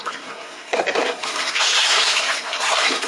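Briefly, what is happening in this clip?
Seawater sloshing and splashing as a freshly killed, bleeding yellowtail is swished back and forth by hand in a cooler well of bloody water to bleed it out.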